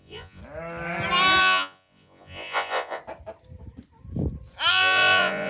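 Lambs bleating: two loud, high-pitched bleats, each under a second long, the first about half a second in and the second near the end.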